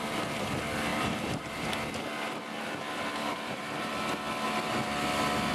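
Yamaha 90 hp two-stroke outboard running steadily at planing speed, with a steady engine pitch over the rush of water spray and wind buffeting the microphone.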